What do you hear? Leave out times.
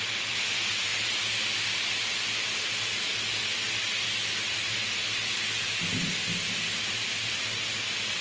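Marinated pork pieces frying in hot oil in a wok, a loud steady sizzle.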